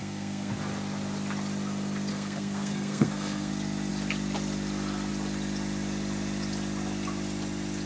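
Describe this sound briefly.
A homemade terrarium rain system running: the small electric pump hums steadily while its spray hisses and patters on the glass and plants, with a few scattered drip clicks.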